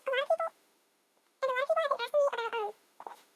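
A high-pitched voice speaking or vocalising in two short spells, the first about a third of half a second in and the second from about one and a half seconds in, with a pause between; a few faint clicks near the end.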